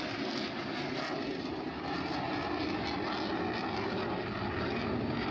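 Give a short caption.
F-16 fighter jet flying past.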